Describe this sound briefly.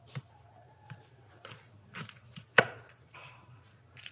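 Kitchen knife chopping onion on a wooden cutting board.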